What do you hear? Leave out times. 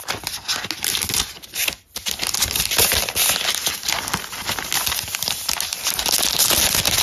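Thin protective paper wrap being peeled off a new Apple Magic Keyboard and crumpled, rustling and crinkling in irregular bursts.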